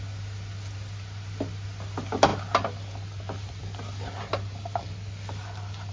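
Wooden spatula stirring and scraping poha in a nonstick frying pan, with a handful of short knocks against the pan, mostly in the middle of the stretch. A steady low hum runs underneath.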